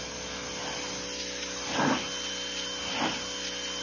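Giraffe Tools 2200 psi, 1800 W electric pressure washer running steadily, its motor and pump humming while the wand's jet sprays, broken by a few short louder bursts about a second apart.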